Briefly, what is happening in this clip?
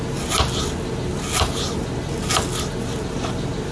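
A kitchen knife chopping onion on a cutting board.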